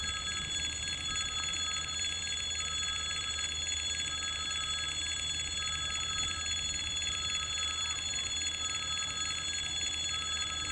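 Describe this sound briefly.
Russian level-crossing electric warning bell ringing continuously over a steady low rumble.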